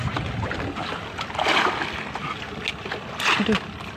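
Sea water sloshing and splashing against the side of a small outrigger fishing boat, swelling twice about two seconds apart, with a single sharp click near the middle.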